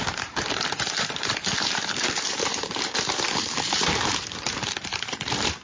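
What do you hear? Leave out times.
Potato chip bag crinkling as it is handled and torn open.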